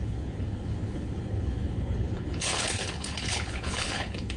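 Shredded cheese being sprinkled and spread by hand over a baking dish: a few short rustles, the strongest about two and a half seconds in, over a steady low hum.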